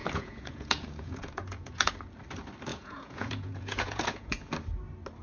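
Irregular clicks and crackles of the stiff plastic blister packaging of a Shopkins Season 4 five-pack being pried open and handled.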